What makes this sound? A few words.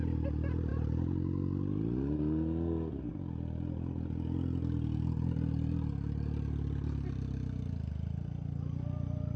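motorcycle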